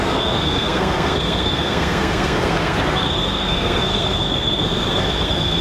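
Beijing Metro SFM04 subway train heard from inside the car while running through the tunnel: a loud, steady rumble of wheels on rail, with a thin high squeal that comes and goes twice and then holds steadily from about halfway.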